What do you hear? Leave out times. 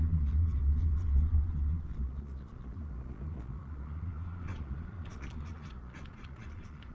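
Momento Zero Grande fountain pen with a #8 nib writing on Filofax refill paper: soft nib scratches and strokes, broken by short pauses.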